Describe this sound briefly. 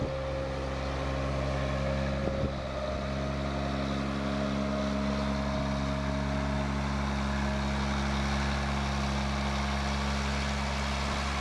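John Deere 7810 tractor's 8.1-litre six-cylinder diesel (6081) idling steadily.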